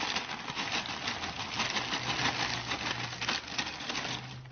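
A sheet of paper crinkling as hardened, sugar-coated pretzel crumble is tipped off it, the hard pieces clicking and rattling in quick succession; it thins out near the end.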